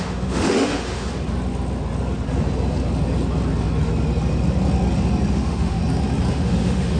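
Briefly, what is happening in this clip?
Drag-racing car engines at full throttle. One car launches and its engine climbs in pitch again and again as it pulls away.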